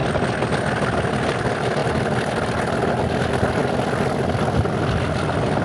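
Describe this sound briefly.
British Rail Class 37 diesel locomotive's English Electric 12-cylinder turbocharged engine working hard with a steady, loud thrash, heard from the cab window.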